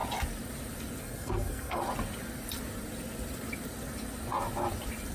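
Wet cut kimchi being picked up by hand and dropped into a ceramic bowl: faint squelches and a few small taps, the sharpest about one and a half seconds in.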